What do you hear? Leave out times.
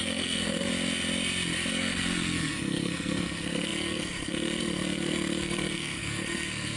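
Yamaha YZ426F four-stroke single-cylinder dirt bike engine ridden hard. The revs climb and drop again and again as it is shifted and throttled along the track.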